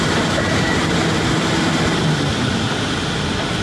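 Demolition excavator running with a steady mechanical noise and a low hum that fades out about two and a half seconds in; the machine, not its shear, is making a sound that 'doesn't sound good', which the owner fears is a really expensive fault.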